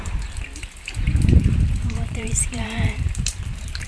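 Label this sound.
water trickle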